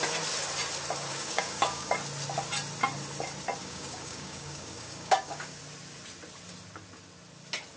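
Chili garlic sauce sizzling as it is poured into a hot non-stick wok, the sizzle slowly dying down. A wooden spatula scrapes and taps the last of the sauce out of a small pan, with a sharp knock about five seconds in and another near the end.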